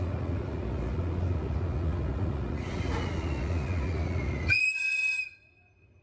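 EF81 electric locomotive sounding a short, high-pitched whistle blast about five seconds in, the departure signal, over a steady low hum. The sound cuts off abruptly just after the whistle.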